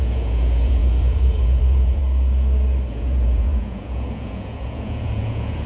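A loud, steady low rumble that drops away about three and a half seconds in.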